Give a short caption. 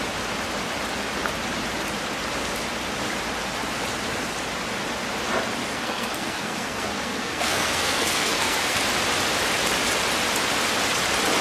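Heavy rain falling steadily in a dense hiss.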